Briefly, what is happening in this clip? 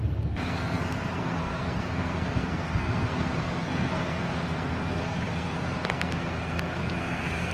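Heavy diesel engines of a Volvo excavator and a truck running steadily while coal is loaded.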